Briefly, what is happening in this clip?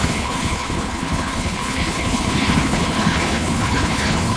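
Express train passing at speed behind an electric locomotive: the locomotive's horn is sounding and drops in pitch as it goes by.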